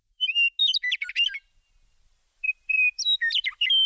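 A songbird singing two similar phrases. Each phrase is a whistled note followed by a quick run of warbling, gliding notes. The second phrase begins about two and a half seconds in.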